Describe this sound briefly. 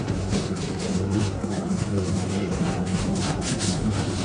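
Silicone spatula stirring and scraping butter and cinnamon sugar around a cast iron skillet, a run of soft, quick scraping strokes over a low steady hum, as the sugar begins to melt into the butter.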